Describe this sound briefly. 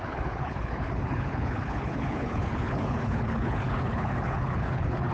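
Storm wind blowing across the phone's microphone.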